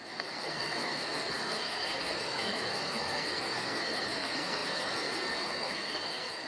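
Outdoor ambience of insects chirping: a steady high trill under a fast pulsing chirp of about five pulses a second. It fades in at the start and fades out shortly before the end.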